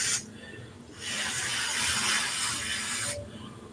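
A person blowing on a hot slice of pizza to cool it: faint, breathy blows, one ending just after the start, a longer one from about one second to three seconds in, and another starting near the end.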